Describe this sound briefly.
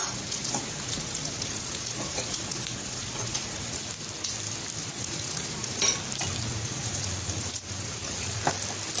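Meat sizzling steadily on an electric grill plate.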